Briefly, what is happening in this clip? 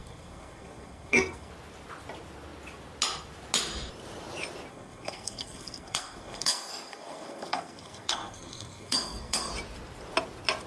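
Hand hammer striking a punch and a chisel held against hot mild-steel bar stock on an anvil: sharp metallic clinks with a short ring.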